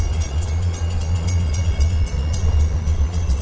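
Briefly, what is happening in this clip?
RJ Corman diesel locomotives rumble steadily as they approach and pass through a grade crossing.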